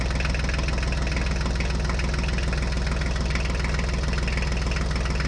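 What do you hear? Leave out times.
Tractor engine running and idling with a knocking beat. It switches abruptly several times between a deep, steady drone and a quicker, evenly spaced rattle.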